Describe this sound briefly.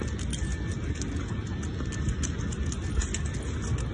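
Light metal jingling from a walking dog's leash clip and harness, in short scattered ticks, over a low rumble of wind and handling noise on the phone microphone.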